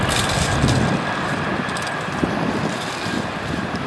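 Agusta-Bell 412 search-and-rescue helicopter flying overhead and away. The rotor and turbines make a steady noise with a thin high whine, slowly fading, with some wind on the microphone.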